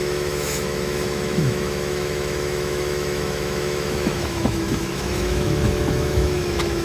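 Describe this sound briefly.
Steady mechanical hum inside a car's cabin as it idles and creeps forward in slow traffic.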